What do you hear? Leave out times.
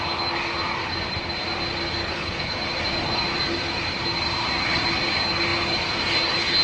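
Airbus A330-300 airliner's jet engines running at close range as it moves along the ground: a steady rushing noise with a sharp high whine over it.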